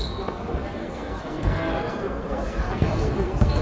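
A referee's whistle gives a short blast just after the start. Then a futsal ball thuds on the sports-hall floor, with players' and spectators' voices echoing in the hall.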